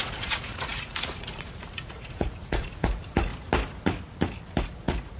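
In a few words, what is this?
stone axe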